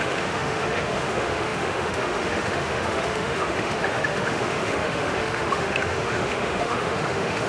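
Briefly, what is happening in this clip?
Steady running-water ambience, stream-like, with scattered faint drip-like ticks and a faint steady tone underneath.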